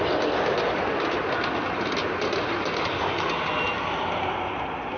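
Model train rolling past on its track, its wheels clicking over the rail joints. The sound slowly fades as the train runs into a tunnel.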